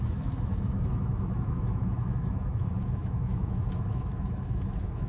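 Steady low rumble of a car driving at highway speed, its engine and tyres on the road heard from inside the cabin.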